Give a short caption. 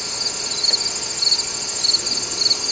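Evening insects calling in a field.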